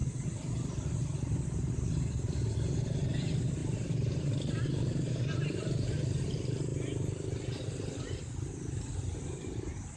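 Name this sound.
vehicle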